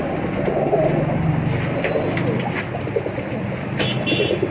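Several domestic high flyer pigeons cooing together in overlapping low, wavering coos, with a few light knocks and a short high chirp near the end.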